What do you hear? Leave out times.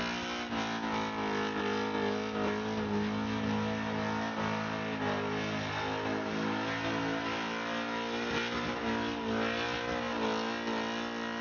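Supercharged, methanol-fuelled Holden VK Commodore engine held at high revs through a burnout, its rear tyres spinning and smoking on the pad. The revs waver, dipping and climbing again several times.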